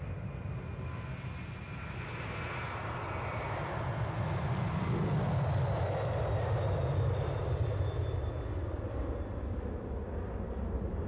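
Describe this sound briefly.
Four jet engines of a Boeing 747-400 freighter at takeoff power during its takeoff roll and liftoff.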